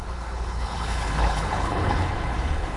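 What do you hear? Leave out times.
Street traffic ambience: a steady low rumble of passing vehicles.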